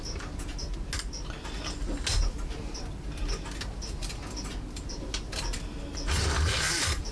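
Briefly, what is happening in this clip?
Screwdriver clicking and scraping against the brass of an antique grandfather clock movement as the old gut line is prised off the barrels.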